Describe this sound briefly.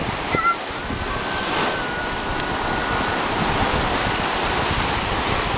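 Black Sea surf breaking and washing over the shallows, a steady rushing wash that swells and eases, with wind buffeting the microphone.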